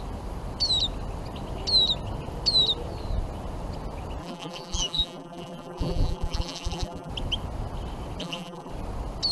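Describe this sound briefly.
European goldfinches calling with many short, high chirps.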